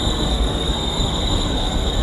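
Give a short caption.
ScotRail Class 380 Desiro electric multiple unit running on the line: a steady rumble under a continuous high whine.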